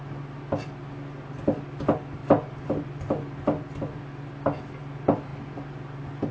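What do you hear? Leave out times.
A kitchen knife cutting slices of bottle gourd into strips on a plastic cutting board.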